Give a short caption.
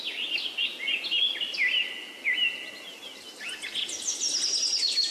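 Birds singing and chirping.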